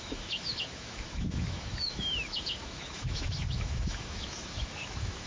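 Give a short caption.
Small birds chirping in short high notes, some sliding downward, over gusts of wind rumbling on the microphone.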